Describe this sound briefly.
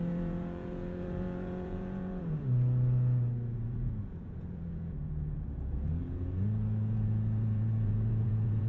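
XV20 Toyota Camry engine pulling hard through a broken, nearly open exhaust, loud and rowdy, its note rising steadily under acceleration.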